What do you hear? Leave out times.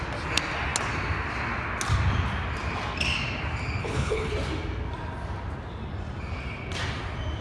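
Badminton rally on a hardwood gym court: sharp racket strikes on the shuttlecock at irregular spacing, sneakers squeaking and feet thudding on the floor, echoing in the large hall, with faint voices in the background.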